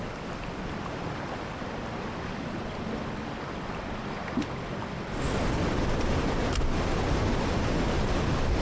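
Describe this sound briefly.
Steady rushing noise of flowing shallow creek water.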